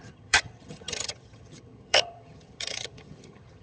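A ratchet wrench with a 10 mm socket undoing the coil-pack bolts on a small three-cylinder engine: a sharp click, a short burst of rapid ratchet clicking about a second in, then another sharp click and a second run of ratcheting near three seconds.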